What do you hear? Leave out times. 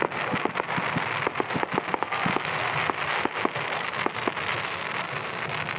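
Fireworks crackling overhead.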